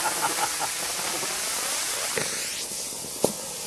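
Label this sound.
rocket motor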